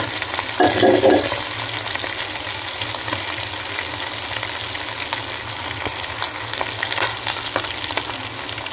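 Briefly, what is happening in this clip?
Marinated chicken pieces frying in hot oil in a metal pan, a steady sizzle.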